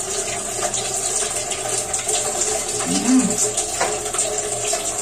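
Steady hiss from the gas stove and steamer pot, with light clinks of metal cookware as steamed corn rice is tipped from a steamer basket into a wok. A short low sound about three seconds in is the loudest moment.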